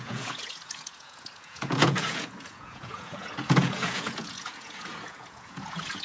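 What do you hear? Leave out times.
Water being scooped out of a small sunken pond with a watering can and poured off into other containers.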